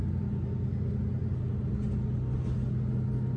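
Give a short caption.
Cummins ISL9 diesel engine of a 2011 Orion VII 3G transit bus running under way with a steady low drone.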